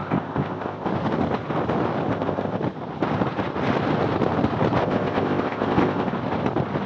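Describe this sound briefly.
Wind buffeting the microphone of a camera riding in a boat towed on its trailer.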